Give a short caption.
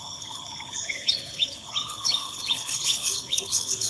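Outdoor insect chorus: a steady high drone with rapid chirping throughout.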